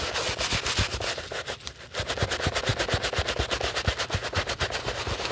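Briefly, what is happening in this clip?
Wooden-handled bristle brush scrubbing the tongue and inner lining of a white Adidas Superstar sneaker with foamy cleaner, in rapid back-and-forth strokes.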